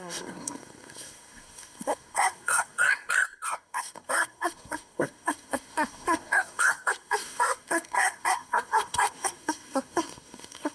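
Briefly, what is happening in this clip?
A young puppy crying for its mother.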